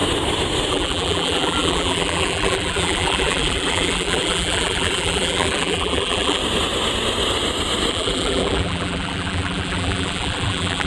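Hot air balloon propane burner firing in one long, steady blast to heat the envelope during inflation; it stops abruptly about eight and a half seconds in, leaving a steady engine hum.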